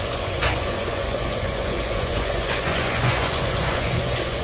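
Frozen molokhiya and chicken pieces sizzling in a hot pot over a gas flame, a steady hiss with one sharp click about half a second in.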